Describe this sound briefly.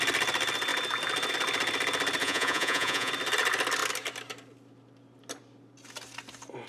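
A KitchenAid electric hand mixer beating eggs and oil in a glass measuring cup, running steadily with a thin high whine.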